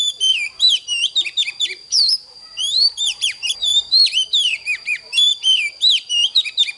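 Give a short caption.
Oriental magpie-robin singing: fast, continuous runs of varied sweeping whistles and chirps, broken by brief pauses. A thin, steady high-pitched tone runs underneath.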